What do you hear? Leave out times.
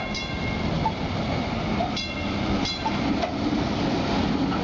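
San Diego Trolley cars running on rail.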